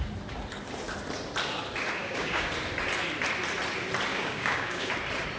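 A table tennis rally ends with a last ball click and a foot stamp. Then the hall audience applauds for about four seconds, with a few light taps of the celluloid ball.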